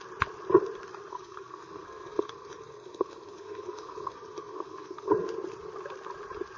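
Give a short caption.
Muffled underwater water noise picked up by a submerged camera, steady throughout, with scattered faint clicks.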